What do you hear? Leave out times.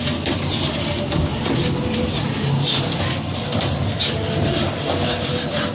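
Hand trowel scraping and smoothing cement plaster on a concrete ceiling, with scattered sharp clicks and knocks of the trowel.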